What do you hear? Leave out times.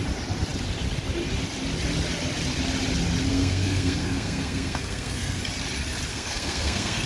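Double-decker bus engines running and pulling away in busy traffic, with tyres hissing on the wet road.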